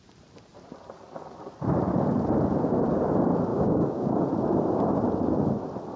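Thunder: a sudden loud peal about one and a half seconds in that rolls on for about four seconds, then dies away.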